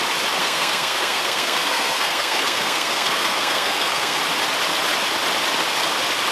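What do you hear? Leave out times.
Small waterfall: water pouring down rock in two falls, a steady, even rushing sound with no change.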